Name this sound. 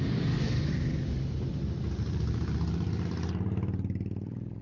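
motorcycle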